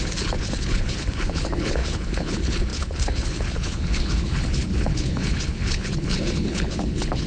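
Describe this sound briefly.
Footsteps walking along a dirt path scattered with dry leaves.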